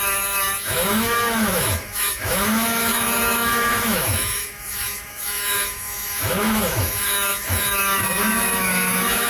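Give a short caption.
Mouth-made engine noises for toy demolition-derby cars.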